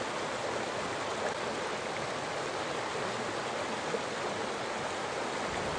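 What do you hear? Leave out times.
Small rocky mountain creek running and splashing over stones in little cascades: a steady, even rush of water.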